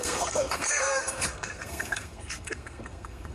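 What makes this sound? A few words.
voices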